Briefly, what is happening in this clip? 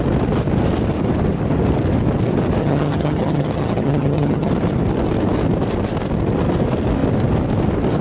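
Strong wind buffeting the microphone: a steady, loud rumble with no clear engine note in it.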